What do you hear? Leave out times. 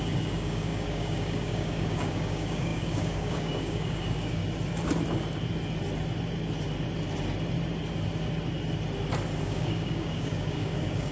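Log truck's diesel engine running steadily to drive the hydraulic log loader crane as it lifts logs off the load.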